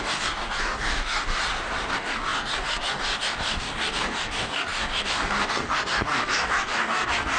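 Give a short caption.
Blackboard being wiped clean with an eraser: chalk scrubbed off the board in quick, continuous back-and-forth strokes.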